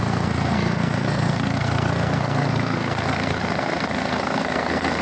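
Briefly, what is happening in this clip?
Helicopters running on a helipad: the turbine engines and rotors give a loud, steady noise throughout as the machines lift off and hover in to land.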